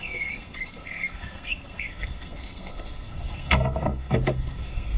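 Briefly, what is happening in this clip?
Wet squelching of a marinated whole chicken being handled and pushed onto a metal rotisserie spit, with clicks of the spit's metal forks. Birds chirp now and then.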